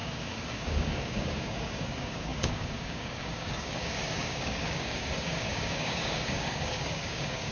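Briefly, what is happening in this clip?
Heavy rain pouring down steadily in a thunderstorm.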